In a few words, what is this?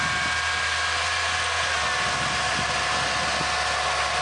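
jeep engine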